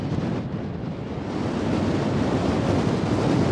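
Wind buffeting the microphone: a steady rushing noise, heaviest in the low end, that grows stronger about halfway through.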